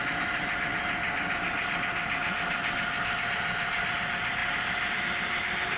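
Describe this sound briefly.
N scale model trains running on the layout: the small locomotive motors whine steadily and the wheels rattle along the track in a fast, even clicking.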